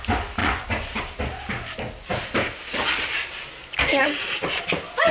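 Soft rustling and scattered light clicks with a low rumble underneath, from a hand tickling baby kittens in their bedding close to the microphone.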